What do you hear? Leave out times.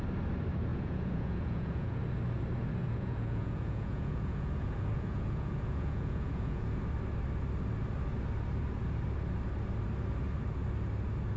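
Ikarus C42 ultralight's Rotax engine and propeller running steadily in flight, heard from inside the cockpit.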